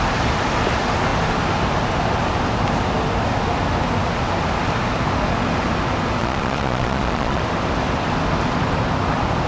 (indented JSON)
{
  "title": "Mile Square, Indianapolis, IN, USA - Cars on the Circle",
  "date": "2015-01-03 14:53:00",
  "description": "Cars driving across the wet bricked road surface of the Circle at the center of downtown Indianapolis.",
  "latitude": "39.77",
  "longitude": "-86.16",
  "altitude": "248",
  "timezone": "America/Indiana/Indianapolis"
}